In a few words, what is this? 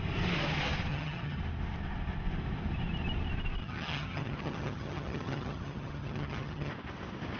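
car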